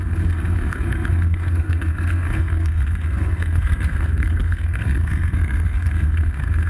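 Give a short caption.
Loud, steady low rumble from a bicycle's seat-post-mounted GoPro Hero 2 while riding: wind buffeting the microphone and road vibration carried up through the frame. It runs unbroken, with no separate events standing out.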